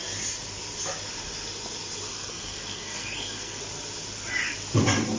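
Chicken pieces frying in oil in an aluminium pressure cooker, a steady low sizzle. A metal ladle clinks lightly against the pot about a second in and knocks and scrapes against it more loudly about five seconds in.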